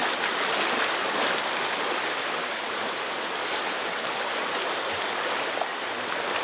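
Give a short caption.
Shallow stream running steadily over rocks, with water swishing around the legs of people wading through it.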